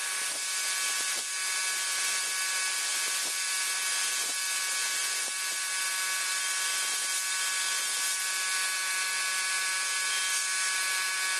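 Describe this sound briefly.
CNC router spindle running at high speed with a steady whine of several tones, over the loud hiss of a compressed-air and oil blast. A 3 mm two-flute carbide endmill is milling HDPE sheet.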